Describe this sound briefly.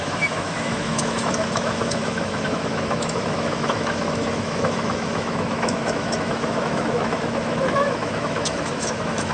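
Hydraulic excavator's diesel engine running steadily under load as it works, with scattered sharp clanks.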